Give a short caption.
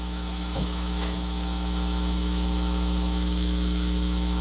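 Steady electrical mains hum with a hiss over it, made of several even tones that stay level throughout, with only a faint tick or two.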